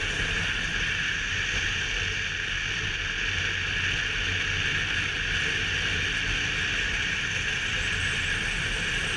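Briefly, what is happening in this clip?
Steady wind and road noise on a helmet-mounted camera on a BMW R1200GS motorcycle riding at a constant speed, with the low drone of its flat-twin engine underneath.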